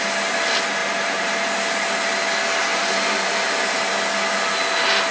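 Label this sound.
dust extractor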